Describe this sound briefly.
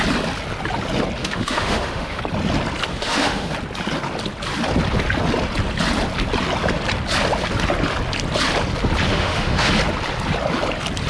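Wind buffeting the microphone over water splashing and lapping against a kayak as it is paddled, with scattered short splashes.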